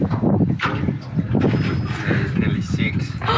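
Indistinct talk among people on a small boat, over a steady low hum, with a clearer spoken word near the end.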